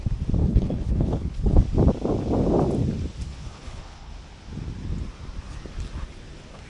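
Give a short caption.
Wind rumbling on the microphone of a body-worn action camera, with irregular bumps, rubbing and knocks as a climber's body, clothing and hands move against tree bark while climbing down a trunk.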